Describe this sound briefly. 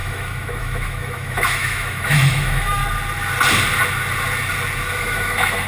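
Indoor ice hockey rink during play.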